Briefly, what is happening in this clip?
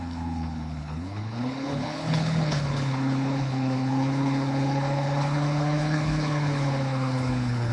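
Small off-road 4x4's engine working under load in deep mud. It dips.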